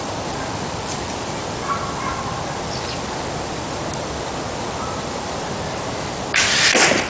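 An arrow shot from a small pomegranate-wood self bow (30 lb draw) arrives with a short rush and strikes a cardboard box target with one sharp smack, near the end.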